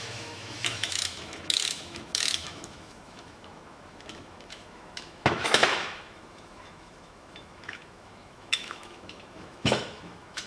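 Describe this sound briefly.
Ratchet clicking in several short bursts while turning the top nut of a front strut shaft.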